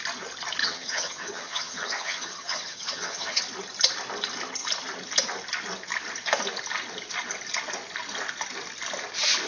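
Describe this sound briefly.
Water from an aquarium submersible pump's outlet pipes splashing and trickling steadily into the tank, full of small crackles and bubbling. A faint low hum runs underneath.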